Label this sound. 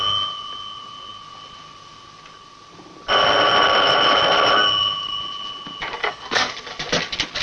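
telephone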